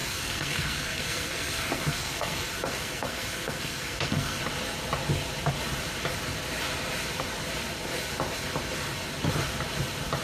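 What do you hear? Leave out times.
Chicken cooking in a pan with water just added, sizzling steadily, with scattered sharp ticks throughout.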